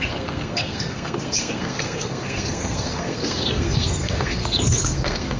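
Small birds chirping and twittering over and over, with short calls sweeping down in pitch, above a low background rumble that grows louder in the second half.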